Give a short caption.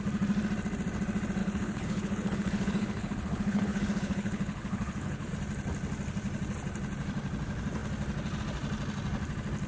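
Small outboard motor on an inflatable dinghy running steadily, a constant low hum, with a few light knocks.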